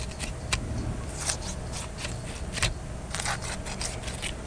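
Dual-edge Dexter fillet knife cutting over a mangrove snapper's rib cage and along its backbone, an irregular series of short, crunchy scrapes of blade on bone, roughly two a second.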